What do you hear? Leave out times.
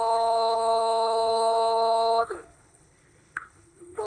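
A voice reciting Arabic letter names in Qaidah style.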